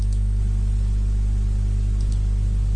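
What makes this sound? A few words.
mouse click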